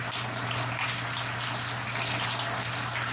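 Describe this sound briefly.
Garlic and sliced onion sizzling and crackling in hot oil in a nonstick wok.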